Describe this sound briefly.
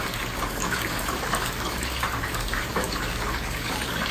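Whole chickens deep-frying in a vat of hot oil: a steady, dense sizzle full of constant small crackling pops, over a low steady hum.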